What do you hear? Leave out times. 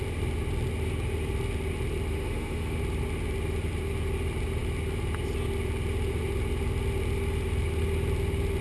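1974 Cessna 172's four-cylinder Lycoming engine and propeller running steadily in flight, heard from inside the cabin as a loud, even drone with a strong low hum.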